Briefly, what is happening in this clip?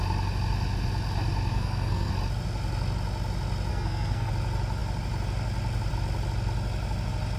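JCB backhoe loader's diesel engine running steadily at low revs.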